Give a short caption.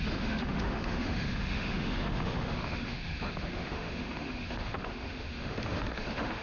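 Mountain bike ridden fast down a trail: a rushing, buffeting noise with tyre noise and frequent small rattles and knocks as the bike goes over bumps.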